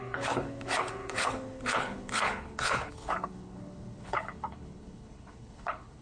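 Chopped vegetables being swept off a kitchen knife's blade by hand into a container: short rubbing scrapes about twice a second, thinning out in the second half.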